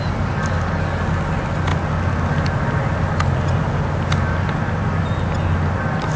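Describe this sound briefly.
Steady low engine drone over outdoor traffic noise, with a few sharp clicks scattered through.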